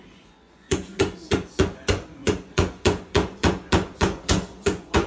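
A knife being driven down into a wine bottle's cork by rapid, evenly spaced blows, about three or four a second, each a sharp knock with a short ring; the blows start about half a second in.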